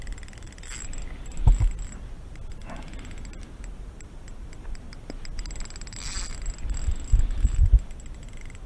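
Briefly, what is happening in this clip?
Spinning reel being worked while a hooked fish is still pulling hard: bursts of small metallic clicking from the reel come and go several times among low handling thumps.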